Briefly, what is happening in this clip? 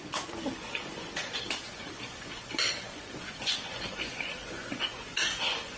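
Metal cutlery clinking and scraping against ceramic plates as two people eat rice. There are scattered sharp clinks.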